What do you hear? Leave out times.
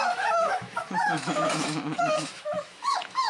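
A litter of about four-week-old Czechoslovakian Wolfdog puppies whining, squeaking and yelping over one another in excitement.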